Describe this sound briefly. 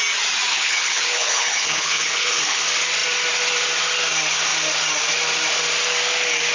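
Hitachi angle grinder fitted with an Arbortech TurboPlane carving disc, running steadily as it shaves wood from a red gum block. The sound is a continuous, even cutting noise with a faint steady whine underneath.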